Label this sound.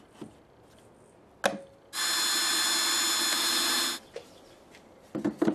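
drill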